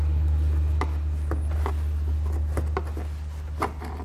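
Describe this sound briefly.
Flat-bladed screwdriver twisting and prying plastic push-pin clips out of a plastic engine-bay cover: a series of short plastic clicks and taps.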